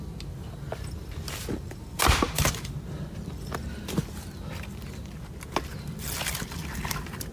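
An axe strikes and splits a small piece of black locust firewood standing on a chopping block, one loud crack about one and a half seconds in, followed by the split pieces clattering down. After that come footsteps on leaf litter and lighter knocks of split pieces being tossed aside.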